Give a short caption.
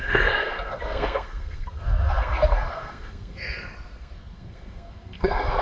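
A person gasping and breathing hard in a string of short breaths, over a low rumble of wind on the microphone.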